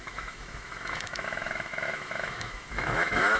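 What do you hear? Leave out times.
Sachs Speedjet RS scooter's tuned two-stroke engine, fitted with a Yasuni R exhaust and a 19 mm Motoforce carburettor, pulling away under throttle.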